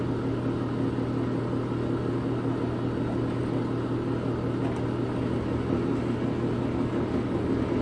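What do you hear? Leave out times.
Drill press motor and belt drive running steadily with a constant hum.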